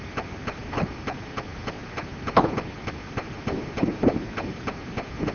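Light, irregular clicks and taps of a stylus writing on a tablet or pen screen, a few a second, with one louder tap about two seconds in.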